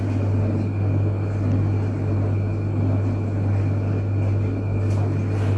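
A steady low hum at an even level, with a couple of faint clicks near the end.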